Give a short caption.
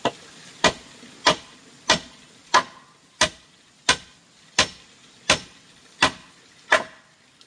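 Steady chopping.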